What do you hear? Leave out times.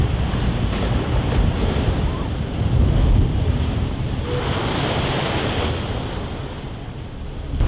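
Heavy storm surf, driven by a hurricane offshore, crashing and churning against a sea wall and rocks, with wind buffeting the microphone.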